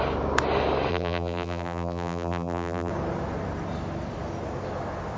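Zeppelin NT airship's propeller engines droning steadily overhead, with a single sharp click about half a second in.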